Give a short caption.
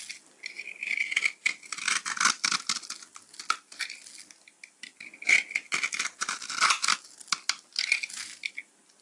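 Bars of dry soap cut and shaved with a snap-off utility knife blade, crisp crunching and crackling strokes in irregular bursts with short pauses between.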